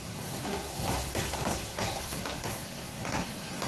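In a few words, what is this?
ladle stirring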